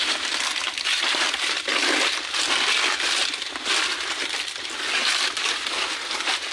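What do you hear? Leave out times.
Footsteps crunching and crackling irregularly on dry leaves and debris, with rustling as people brush past the walls and plants in a narrow passage.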